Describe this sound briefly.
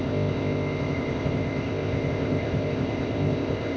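Rolls-Royce BR715 turbofan of a Boeing 717-200, heard inside the cabin from a seat beside the rear-mounted engine during the climb after takeoff. It makes a loud, steady drone with several steady tones over the rush of air: the buzzsaw sound of the fan at climb thrust.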